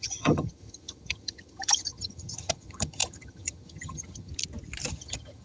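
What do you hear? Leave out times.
Water lapping and sloshing against a small outrigger fishing boat, with scattered sharp clicks and knocks.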